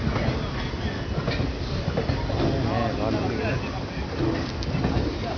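Passenger train coaches running along the track beside the platform, a steady rumble, with people's voices mixed in.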